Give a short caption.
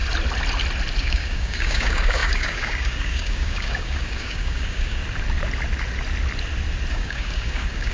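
Gentle water lapping and trickling around a sea kayak.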